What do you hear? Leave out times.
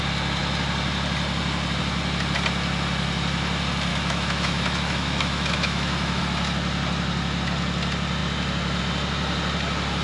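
Off-road vehicle engine idling steadily: a low, even hum with no revving.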